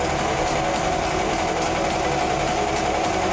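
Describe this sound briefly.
Air compressor running steadily, with the hiss of a compressed-air spray gun spraying paint.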